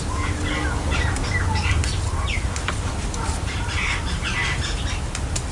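Birds chirping in the background, a string of short calls throughout. Two sharp snips of steel bonsai scissors cutting pine shoots, about three and five and a half seconds in, over a low steady hum.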